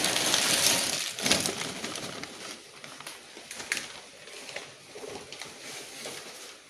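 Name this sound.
frying oil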